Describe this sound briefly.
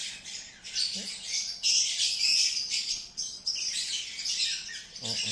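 Birds chirping and twittering continuously in quick, irregular clusters.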